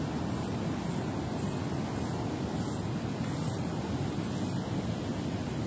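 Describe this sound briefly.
Steady rush of water pouring through a dam spillway, an even noise with no break.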